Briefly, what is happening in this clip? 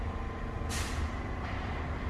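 A New York City subway train approaching through the tunnel, a low rumble that slowly grows louder.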